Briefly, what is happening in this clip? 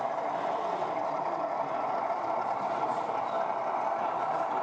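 Sound-fitted Gauge 3 model diesel locomotive's engine sound from its onboard speaker: a steady drone carrying two even tones.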